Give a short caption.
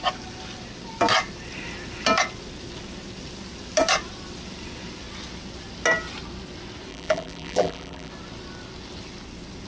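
Metal tongs clacking irregularly against a black skillet as chicken, bell peppers and onions are tossed, over a steady sizzle of frying.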